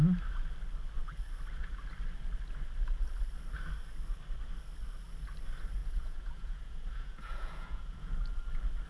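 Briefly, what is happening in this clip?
Water lapping and splashing around a sea kayak as it is paddled through choppy water, over a steady low rumble of water and wind on the camera.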